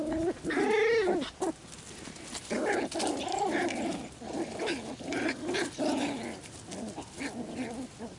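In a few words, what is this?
puppy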